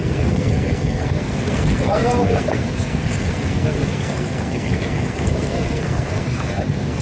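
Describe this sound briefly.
Wind rumbling on the microphone over small waves washing against shore rocks, with distant voices calling out in the later part.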